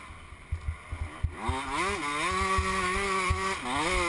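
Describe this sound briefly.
KTM 105 two-stroke dirt bike engine being ridden hard, its revs climbing and falling over and over as the throttle is worked, with wind rushing over the helmet-mounted microphone.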